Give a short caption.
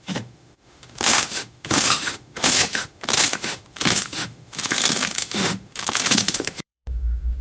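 Hands squishing slime.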